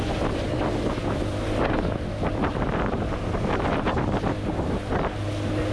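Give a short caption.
Boat engine running steadily with a constant hum, under heavy wind noise on the microphone.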